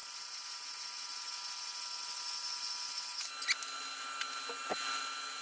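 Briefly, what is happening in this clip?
Delta horizontal band saw running and cutting metal blocks.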